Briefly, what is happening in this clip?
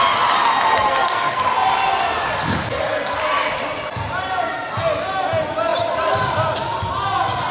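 Basketball game sounds in a gym: the ball dribbling and bouncing, with many voices from players and spectators echoing in the hall.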